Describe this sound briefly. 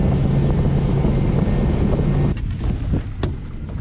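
Boat engine running at a steady speed with a low, even hum under heavy wind buffeting on the microphone.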